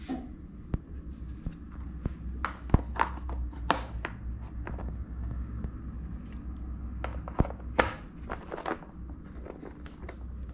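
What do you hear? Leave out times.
Hard plastic lunch box and its red plastic trays clicking and knocking as they are handled and fitted together, and the lid snapped shut.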